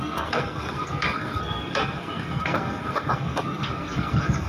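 Small open wood fire crackling, with irregular sharp pops every half second or so over a faint steady high tone.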